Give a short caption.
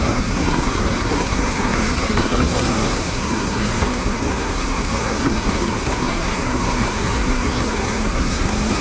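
Lapierre Zesty mountain bike ridden over a rough dirt trail, heard through a chest-mounted GoPro: a steady rush of wind and tyre noise with frequent small knocks and rattles from the bike over the terrain.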